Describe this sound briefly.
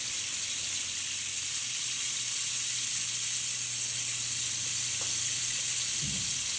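Long rainstick held upright, its filling trickling down through the tube in a steady rain-like hiss.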